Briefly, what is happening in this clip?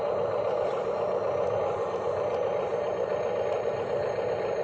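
Radio-controlled toy excavator's small electric motors and plastic gears whirring steadily as the arm and bucket move.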